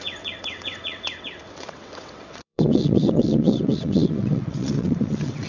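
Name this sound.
footsteps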